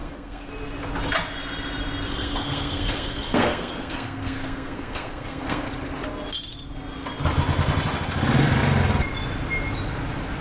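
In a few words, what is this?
motor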